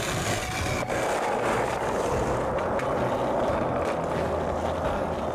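Skateboard wheels rolling over skatepark ramps in a steady, loud rumble, with a sharp click a little over half a second in.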